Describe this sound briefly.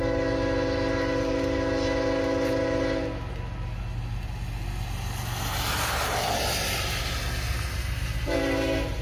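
Horn of Union Pacific GE C45AH locomotive 8193 sounding a grade-crossing sequence.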